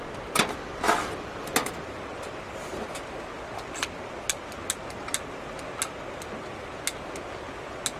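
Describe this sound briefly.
Wood campfire crackling: a steady hiss broken by irregular sharp pops and snaps.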